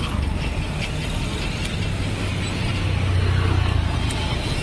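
Street traffic with small motorcycle engines running, one motorcycle passing close and loudest about three and a half seconds in.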